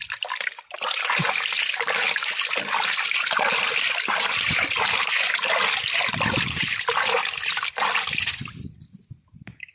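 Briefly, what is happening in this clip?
Water splashing and sloshing.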